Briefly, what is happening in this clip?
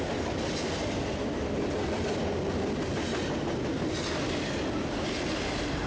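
Double-stack container well cars of a freight train rolling past at close range: a steady rumble of steel wheels on the rail, with repeated sharp clicks from the wheels.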